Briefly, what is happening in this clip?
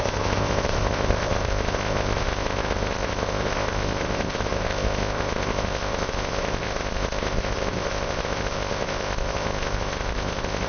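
Steady rushing noise with a constant faint whine, unchanging throughout, picked up on board an electric ducted-fan RC jet in flight: airflow and ducted-fan noise.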